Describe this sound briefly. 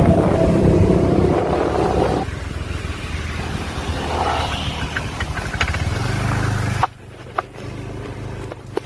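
Small motorbike being ridden, its engine running under wind noise on the microphone.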